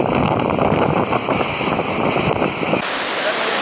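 Fast mountain river rushing, with irregular splashing as people wade through the current. About three seconds in, the sound changes to a steady, even rush of water.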